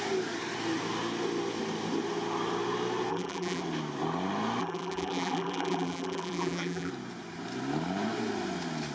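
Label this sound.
truck engine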